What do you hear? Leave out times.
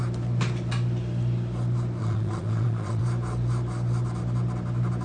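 Colored pencil scratching on paper in quick, even back-and-forth shading strokes, laying a dark tone over red, with a couple of brief pauses. A steady low hum runs underneath.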